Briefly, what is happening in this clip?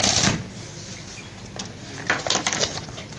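Perforated tear strip of a cardboard book-mailer being ripped open.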